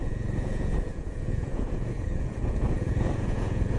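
Motorcycle engine running steadily while the bike travels at road speed, with heavy wind buffeting the microphone in a strong crosswind.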